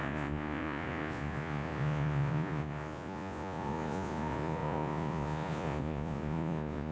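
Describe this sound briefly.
Four piston-engined propeller fighter planes flying over in formation: a steady, loud engine drone, the several engines giving overlapping low tones that drift slightly in pitch.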